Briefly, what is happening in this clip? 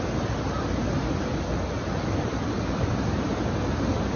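Whitewater rushing steadily down an artificial concrete rapids channel, an even, unbroken wash of churning water.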